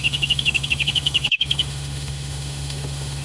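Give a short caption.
Juvenile white-rumped shama singing.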